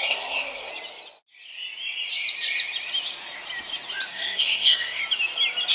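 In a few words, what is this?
sizzling pan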